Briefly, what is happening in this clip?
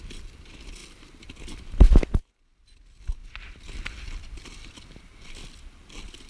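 Footsteps crunching and scraping on glacier ice, irregular and continuous.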